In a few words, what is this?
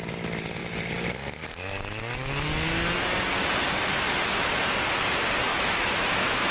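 brush cutter engine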